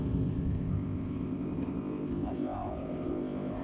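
Motorcycle engine running steadily while riding at low speed through town, with wind rumbling on the microphone.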